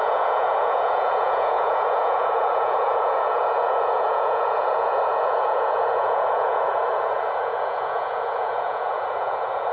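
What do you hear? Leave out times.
Steady, loud radio static hiss from an Icom ID-4100A mobile radio's speaker, its receiver open on the TEVEL-3 satellite downlink with no voice coming through.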